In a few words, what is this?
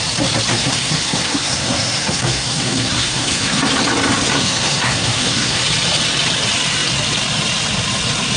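frying sausage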